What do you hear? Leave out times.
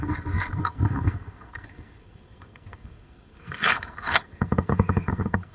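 RC rock crawler climbing over loose gravel and rock: its small motor and gears whirring while tyres and chassis scrape on the stones.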